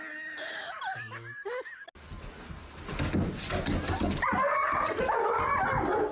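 A dog barking and whining loudly, with knocks and rustling from the camera being handled, starting just after a short stretch of high, wavering laughter.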